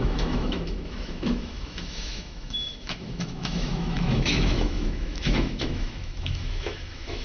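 Inside a Schindler 5500 traction lift car, a floor button is pressed and the sliding doors close with a series of clunks, the loudest about four and a half seconds in, over a low steady hum. A brief high beep sounds about two and a half seconds in.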